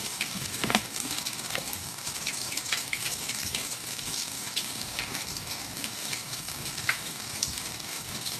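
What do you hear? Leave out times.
Steady hiss of running water, with scattered light clicks of metal parts being handled.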